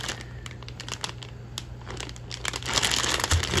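Clear plastic bag of model-kit sprues crinkling as it is handled and turned over: a run of small crackles that grows busier near the end.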